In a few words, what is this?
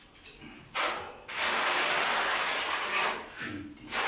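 trowel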